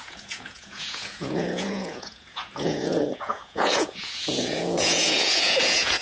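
Devon Rex kitten growling low over a piece of raw meat, in several drawn-out growls, the longest near the end. A short sharp noise about four seconds in.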